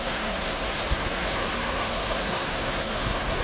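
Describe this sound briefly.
Fast river rapids rushing steadily, a constant hiss of white water.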